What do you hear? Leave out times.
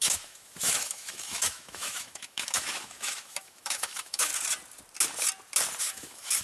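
Snow shovels chopping and scraping into crusty snow.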